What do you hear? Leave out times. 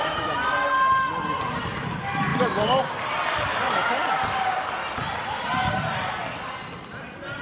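Basketball game in a gymnasium: a ball bouncing on the hardwood floor among the voices of players and spectators, all echoing in the large hall.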